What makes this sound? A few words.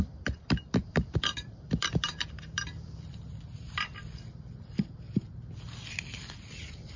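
hatchet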